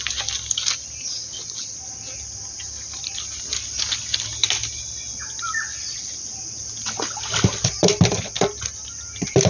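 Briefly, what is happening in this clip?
Hands pulling a fish out of a nylon fishing net on leaf-strewn mud.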